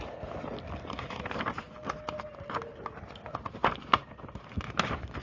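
Sheets of paper rustling and crinkling as they are handled on a desk, with scattered sharp taps and clicks; the loudest comes a little after the middle.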